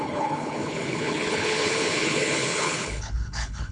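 Film soundtrack playing from a screen: a loud, steady rushing noise with faint thin tones running through it. It cuts off suddenly about three seconds in, leaving a low hum and a few light clicks.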